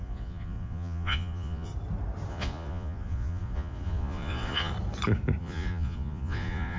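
Light clicks and clinks of a metal engine piston being handled and turned over in the hands, a few scattered knocks over a low steady background hum.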